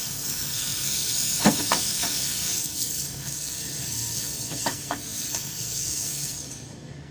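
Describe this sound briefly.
A steady hiss with a low hum beneath it and a few short knocks and clicks.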